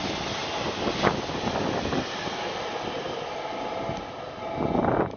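Wheels of a long container freight train rushing past on the rails, with one sharp clack about a second in, as the last wagons go by and the train draws away. The noise swells again briefly near the end.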